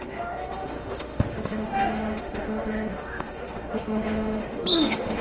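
Distant voices of players and onlookers calling out, with one sharp thud of the ecuavóley ball being struck about a second in.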